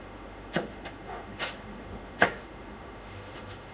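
Chef's knife cutting tomato on a plastic cutting board: a few sharp, unevenly spaced knocks of the blade hitting the board, the loudest about two and a half seconds in, with fainter ticks near the end.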